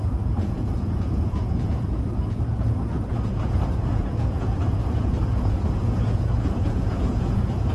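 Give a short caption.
Kurobe Gorge Railway narrow-gauge trolley train running along the track, heard from aboard: a steady low rumble of wheels on rails.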